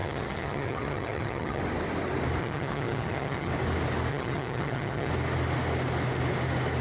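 Steady rushing of a waterfall. About two and a half seconds in, a low steady rumble joins it and holds.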